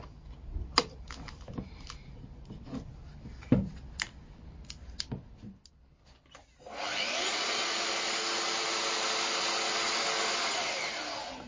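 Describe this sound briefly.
Scattered light clicks and scrapes of a utility knife cutting a plastic filler spreader.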